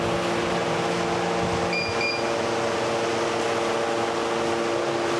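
Atlantis Classic instant tea vending machine running steadily as it dispenses a full cup of masala tea, a constant motor hum. Two short high beeps about two seconds in.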